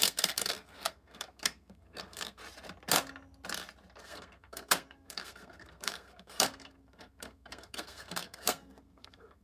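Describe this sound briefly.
Steel balls shot by the spring plunger of a Showa-era Yonezawa Kamen Rider toy pachinko board, clacking and rattling off its pins and clear plastic cover. Sharp clicks come in irregular clusters, with spells of dense rapid rattling.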